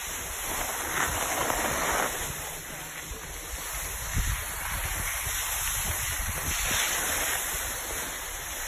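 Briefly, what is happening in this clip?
Skis sliding and scraping over packed snow, with wind rushing on the microphone: a steady noisy rush that swells a couple of times.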